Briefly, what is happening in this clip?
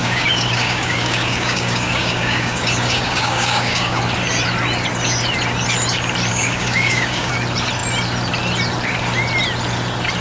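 A flock of songbirds perched in bare trees, many calling at once.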